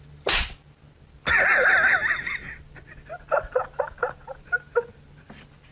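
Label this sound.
cat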